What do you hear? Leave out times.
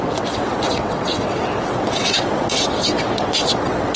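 Small screwdriver and hands working at a cast metal brake master cylinder, making a run of light metal-on-metal scrapes and ticks.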